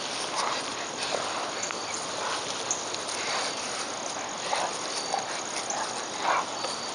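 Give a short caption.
Two large dogs play-fighting over a toy on grass: paws scuffling and short, quiet dog noises now and then, with faint insects chirping behind.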